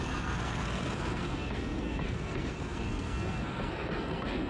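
Railway locomotive running close by: a steady heavy rumble with a short high tick repeating about twice a second.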